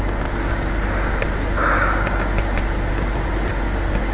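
A few faint, scattered clicks over a steady low electrical hum and hiss.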